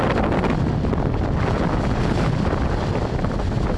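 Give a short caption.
Strong gusting wind buffeting the microphone: loud, continuous wind noise.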